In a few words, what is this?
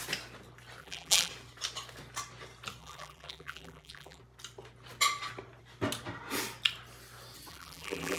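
tableware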